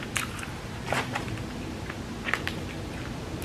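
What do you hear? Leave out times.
A person chewing a bite of a garlic bagel sandwich close to the microphone, with a few short crunches and mouth clicks scattered through the chewing.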